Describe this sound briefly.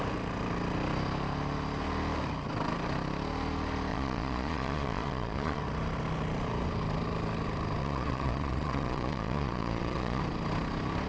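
Honda TRX450ER quad's single-cylinder four-stroke engine with a piped stock exhaust, running hard under throttle while being ridden.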